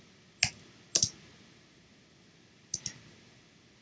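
Computer mouse clicks during screen-recorded editing: a single click, then two quick pairs of clicks, over faint room tone.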